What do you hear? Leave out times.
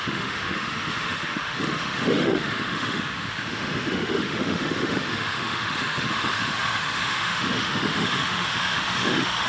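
Kubota M6040SU tractor's diesel engine running steadily under load as it pulls a rotary tiller through dry field soil, with irregular low thumps throughout.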